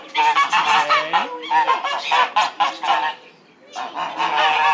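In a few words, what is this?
goose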